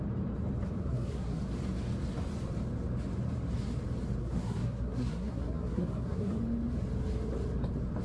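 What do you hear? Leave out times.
Shinkansen bullet train heard from inside the passenger cabin: a steady low running rumble as it moves slowly, nearly stopped, with a few faint brief tones now and then.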